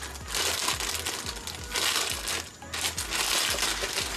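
Plastic chip packets, one of them a Lay's bag, crinkling in irregular bursts as they are handled and rummaged in.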